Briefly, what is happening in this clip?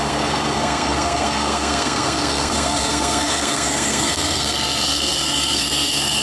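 WEN wet grinder's stone wheel turning with a steady motor hum while a shear blade held in a scissor jig is ground against the wet stone.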